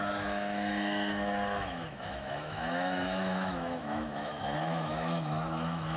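Engine and propeller of a radio-controlled Edge 540 aerobatic model plane in flight: a steady, high-pitched drone that drops in pitch about one and a half seconds in, wavers up and down, then holds steady at a lower pitch.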